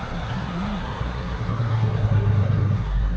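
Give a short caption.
Road traffic on the road below.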